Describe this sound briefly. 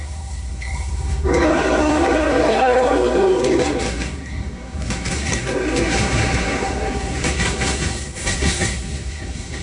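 A diesel locomotive's multi-chime air horn sounds a series of long and short blasts as the train approaches, over the low rumble of the engine.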